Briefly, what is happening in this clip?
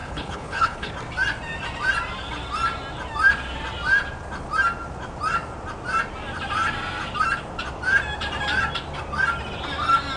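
Guinea fowl calling.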